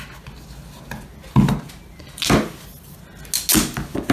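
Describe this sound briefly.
Black adhesive tape being handled and pulled off its roll to tape a greyboard box.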